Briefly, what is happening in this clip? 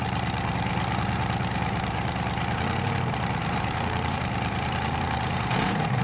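Multi-engine modified pulling tractor's engines idling steadily after the pull.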